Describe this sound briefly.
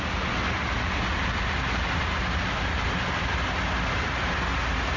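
Steady aircraft cabin noise aboard a parked Fokker 70: an even airflow hiss over a constant low hum.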